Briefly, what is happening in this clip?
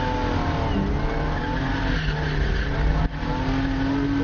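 BMW E36 325i's straight-six engine heard from inside the cabin on a drift circuit, revs rising and falling repeatedly, with two long stretches held at steady high revs, and tyres skidding.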